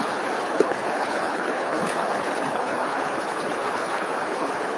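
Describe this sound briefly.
Steady wash of open water lapping and rippling.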